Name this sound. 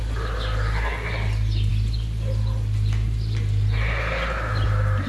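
sheep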